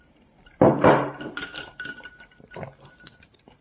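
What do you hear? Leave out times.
Dishes and objects being handled on a table.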